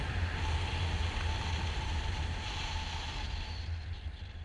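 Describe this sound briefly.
Wind rushing over a helmet-mounted camera's microphone as a skydiver flies a parachute canopy down to the landing field.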